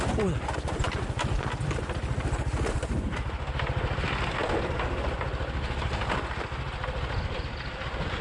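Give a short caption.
Small motorbike engine running steadily at low speed down a rough, rocky dirt track, with scattered knocks and rattles as the bike jolts over the stones.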